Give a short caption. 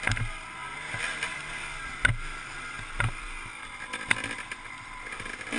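Dirt bike engine revving up and dropping off again and again through gear changes and throttle chops while riding a motocross track, heard through a helmet-mounted camera with rushing wind noise. A few sharp knocks from the ride cut through.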